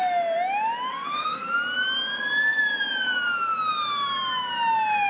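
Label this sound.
siren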